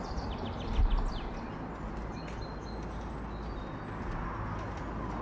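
Backyard chickens vocalising, with short high chirps over a steady outdoor background and a single knock about a second in.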